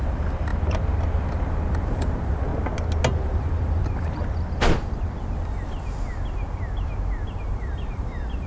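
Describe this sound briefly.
Open-air ambience: a steady low rumble with faint, short high chirps, broken by a few sharp clicks.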